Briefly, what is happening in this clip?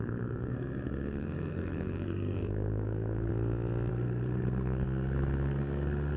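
Yamaha 155 cc single-cylinder sport motorcycle with a loud full-system aftermarket exhaust, first running at low speed.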